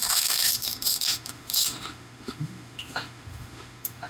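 A fried pork rind (Baken-Ets pork skin) spread with pumpkin seed butter being bitten and chewed: crisp crunching for about the first two seconds, then quieter chewing.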